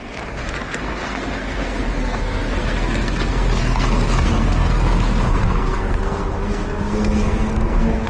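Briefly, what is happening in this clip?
Mountain bike riding.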